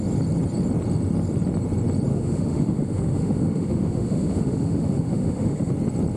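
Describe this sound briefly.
Indian Scout V-twin motorcycle engine running steadily at cruising speed, a continuous low drone mixed with wind rushing over the microphone.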